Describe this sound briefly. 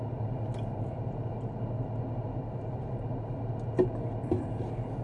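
Steady low hum of a car running, heard inside the cabin.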